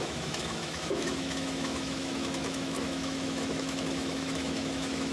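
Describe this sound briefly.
Wood shredder running steadily, its bladed rotor grinding wood blocks into chips with a constant mechanical noise.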